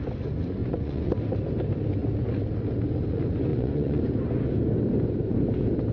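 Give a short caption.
Honda 750 Africa Twin's V-twin engine running steadily under way on a gravel track, under a heavy, steady rumble of wind buffeting the bike-mounted camera's microphone.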